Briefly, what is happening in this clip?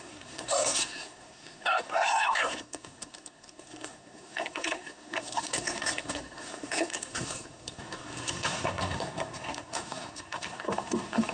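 Screwdriver working at the sealed plastic tub of a washing machine, prying at the glued seam between its two halves: irregular sharp clicks and knocks of metal on hard plastic, with quieter scraping in between.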